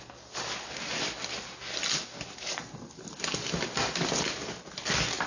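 Hands rustling and pressing fabric-and-mesh compression packing cubes inside a carry-on suitcase: irregular brushing and crinkling strokes, the loudest near the end.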